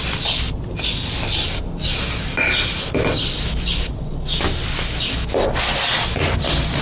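Dough being worked on a granite worktop with a wooden rolling pin and hands, folded and pressed flat, with a few soft knocks on the counter, the sharpest about two and a half and five and a half seconds in.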